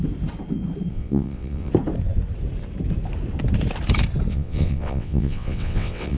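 Wind buffeting the microphone as a steady low rumble, with scattered light knocks and clatter of handling, a small cluster of them about four seconds in.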